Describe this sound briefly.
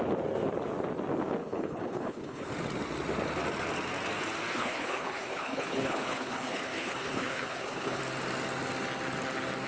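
A single-engine floatplane's propeller engine running at takeoff power as the plane accelerates across the water on its floats.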